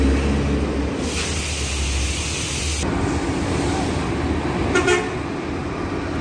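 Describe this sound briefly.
Engines of heavy trucks and buses running with a steady low rumble as they queue and creep forward.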